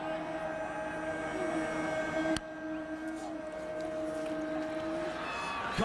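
Steady game-broadcast stadium sound under a sustained droning tone that holds one pitch until near the end, with a single sharp click about two and a half seconds in.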